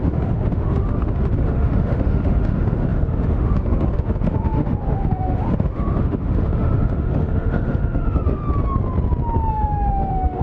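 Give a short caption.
Fire engine siren wailing.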